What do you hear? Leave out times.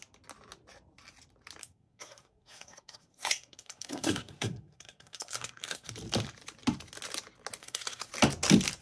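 Clear plastic packaging bags crinkling and rustling in irregular bursts as bagged fidget spinners are picked up and handled.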